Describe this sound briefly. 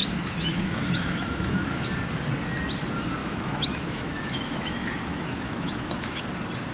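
Birds chirping: many short, sharp rising chirps in quick irregular succession, over a steady low background rumble.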